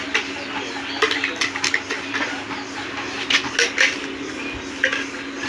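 Metal tools and loose engine parts clicking and clinking against each other on a partly dismantled Pulsar NS200 motorcycle engine, in scattered light taps with two sharper clinks close together about three and a half seconds in.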